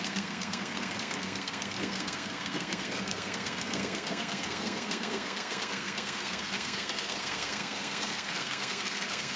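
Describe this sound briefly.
N-scale model train running: the locomotive's small electric motor whirring steadily with a low hum as it hauls freight wagons along the track.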